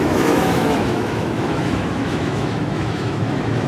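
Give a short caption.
A pack of dirt-track race cars running laps, their engines rising and falling as the field sweeps past.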